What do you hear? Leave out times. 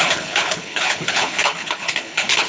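Two metal spatulas chopping and scraping ice cream on the steel cold plate of a rolled ice cream machine.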